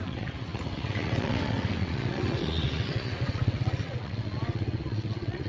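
Small motorbike engine running close by, its rapid putter growing louder toward the middle, with people talking nearby.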